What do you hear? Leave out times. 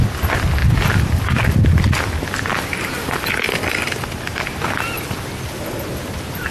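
Footsteps on a gravel path: an irregular run of short crunches and clicks.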